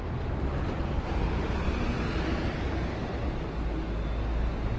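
Busy city street ambience: a steady, unbroken wash of road traffic with a strong low rumble.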